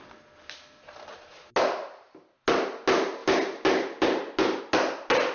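Shoemaker's hammer beating a leather sole on a boot held on the lap. After faint handling taps comes a single sharp blow about one and a half seconds in, then a fast, even run of blows about four a second.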